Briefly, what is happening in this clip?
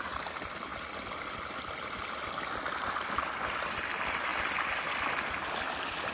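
Irrigation water gushing from a diesel pumpset's outlet pipe and rushing across a flooded field.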